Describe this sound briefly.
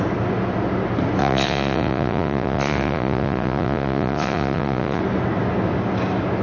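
Badminton shuttlecock struck back and forth by rackets in a rally.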